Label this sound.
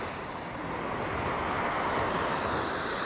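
ocean waves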